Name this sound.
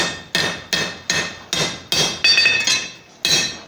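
hammer on anvil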